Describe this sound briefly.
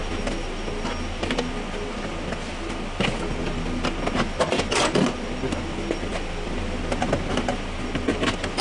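Irregular clicks, taps and knocks of hand work inside a car door's sheet-metal shell as the window regulator mechanism is fitted, with a steady low hum underneath.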